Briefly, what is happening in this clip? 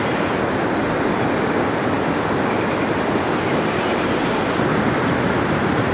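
Shallow mountain river rushing steadily over stones and small rapids.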